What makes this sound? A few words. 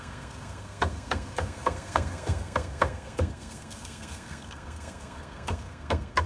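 cleaver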